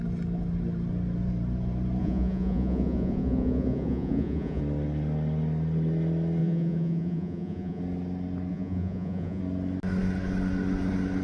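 A Hyundai N car's engine and exhaust droning while driving, its pitch climbing slowly and then easing back. About nine and a half seconds in, the drone changes abruptly to a slightly different steady note.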